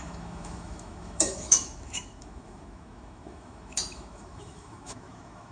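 A few sharp clinks and clacks of hangers knocking against a metal clothes rail, the two loudest close together about one and a half seconds in, then fainter ones a couple of seconds apart.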